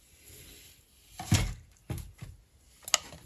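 A few short, soft knocks and scrapes of a plastic spoon being handled in a clay mortar of green papaya salad.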